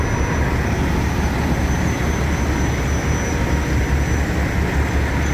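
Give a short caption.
Steady low rumble of idling diesel semi trucks.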